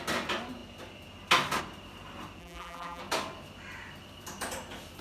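Metal baking tray clanking and scraping against the rack and door of a countertop electric oven as it is handled with an oven mitt. The loudest knock comes about one and a half seconds in, another follows about three seconds in, and there are smaller knocks near the end.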